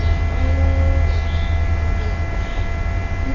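Steady low electrical mains hum with a thin, constant high-pitched whine over it, the background noise of the microphone setup, with a few faint scattered sounds underneath.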